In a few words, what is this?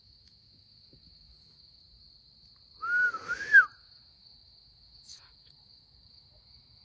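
whistle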